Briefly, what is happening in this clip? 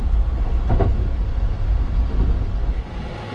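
Sunrise Seto sleeper train running, heard from inside a sleeping compartment: a heavy low rumble with scattered knocks and clicks.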